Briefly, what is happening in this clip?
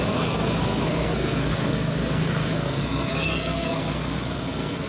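A steady low mechanical hum with a constant rush of noise over it, like an engine running; it stays at much the same level and pitch throughout.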